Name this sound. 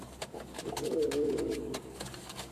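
pigeon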